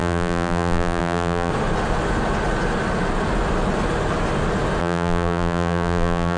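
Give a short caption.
1966 International Loadstar 1600 truck's 345 V8 gas engine running steadily under way, heard from inside the cab with road noise.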